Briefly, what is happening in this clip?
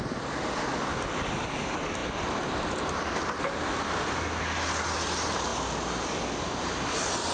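Steady road traffic noise from passing cars and motorbikes, with wind rushing over the microphone of a moving bicycle.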